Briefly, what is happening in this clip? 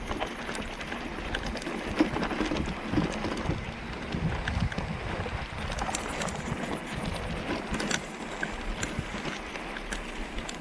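Mountain bike rolling downhill on a rough dirt track: tyres crunching and the bike rattling over the ruts, with wind rushing across the microphone.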